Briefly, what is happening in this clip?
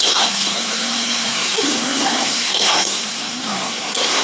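Water lily stems sizzling in a metal karahi of mustard-poppy gravy while a flat metal spatula stirs them, scraping and clinking against the pan about a dozen times at irregular intervals.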